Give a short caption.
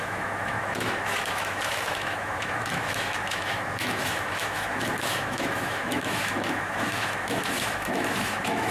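Scissors snipping and handling a paper-backed fusible interfacing strip: scattered short clicks and rustles over a steady hiss.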